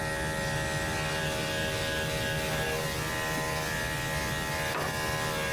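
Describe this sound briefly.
Electric dog-grooming clippers with a #10 blade running steadily as they shave matted coat off a Maltese puppy's legs.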